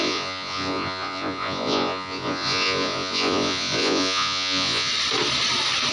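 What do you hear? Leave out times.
Boiled chana dal frying in masala in a metal pot while a spatula stirs it: a steady sizzling hiss with the spatula scraping and knocking on the pot.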